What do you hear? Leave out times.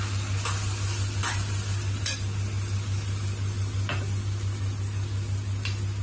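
Metal spoon scraping and clinking against a ceramic bowl and a stainless-steel kadhai as thick masala gravy is stirred, over a steady sizzle of the gravy cooking.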